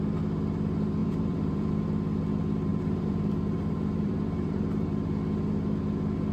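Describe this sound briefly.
Old engine powering a circle sawmill, running steadily with no cutting heard.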